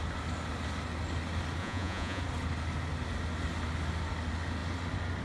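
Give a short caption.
Tractor-driven forestry mulcher at work clearing young trees and brush: a steady low engine drone under a dense noise of the rotor shredding wood.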